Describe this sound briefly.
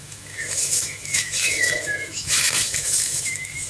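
A puppy nosing and pawing through wood-chip mulch.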